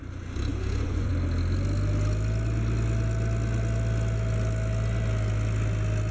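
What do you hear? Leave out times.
Case IH 1056 XL tractor's six-cylinder diesel engine working under load as it pulls a four-furrow plough through the soil. Its steady note dips and recovers a few times.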